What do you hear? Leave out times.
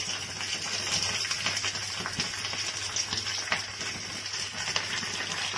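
Curry leaves sizzling and crackling in hot coconut oil in a small iron tempering ladle.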